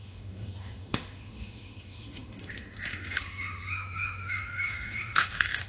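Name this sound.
eggshells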